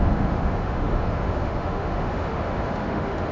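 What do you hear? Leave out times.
Steady roar of urban vehicle ambience, an even wash of noise.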